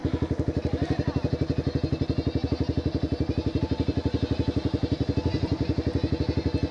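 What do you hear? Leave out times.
Motorcycle engine running at low speed with a rapid, even pulse.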